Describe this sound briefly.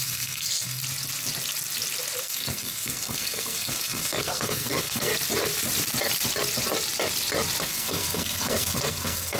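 Chopped aromatics and sliced red onion sizzling in hot cooking oil in a large iron wok.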